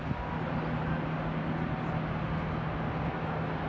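A steady low mechanical hum over even outdoor background noise.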